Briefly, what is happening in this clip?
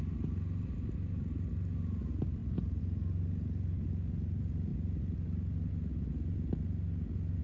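Old pickup truck engine running steadily, a low even rumble that holds at one level.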